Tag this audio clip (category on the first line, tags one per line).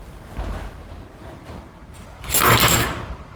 Sound effects > Objects / House appliances
indoors
room
rustling